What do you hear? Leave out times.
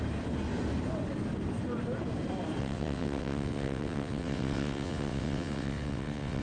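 A CSX double-stack intermodal freight train rolling past close by, a steady rumble and clatter of wheels on rail.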